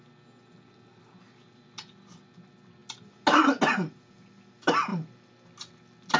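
A man coughing hard, with his hand at his mouth: a double cough about three seconds in, then two single coughs about a second and a half apart.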